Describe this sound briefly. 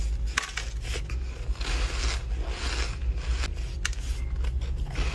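Close-miked bites into a frosty block of ice and crunchy chewing of the pieces.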